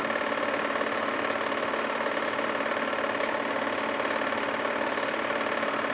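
Film projector running: a steady, even mechanical whir and clatter, with a few faint clicks.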